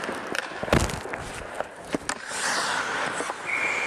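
Ice hockey play at the goal: skates scraping the ice, a loud sharp crack about a second in as a shot comes in on net, a few lighter stick clacks, and a short steady high whistle near the end.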